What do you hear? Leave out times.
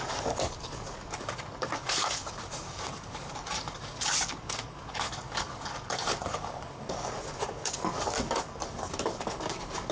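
Bowman baseball trading cards and their packs being handled: irregular clicks, snaps and rustles as cards are slid and flipped, with a few sharper snaps.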